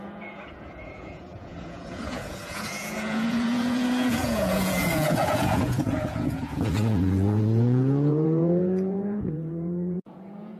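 Rally car engine coming in at speed, dropping in pitch as it brakes for the corner with a flurry of crackles, then revving hard and climbing through the gears as it accelerates away. The sound breaks off abruptly near the end.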